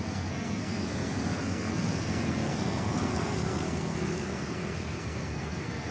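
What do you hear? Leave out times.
Road traffic noise heard from a moving vehicle: a steady rumble and tyre hiss, with a few vehicles swelling past now and then.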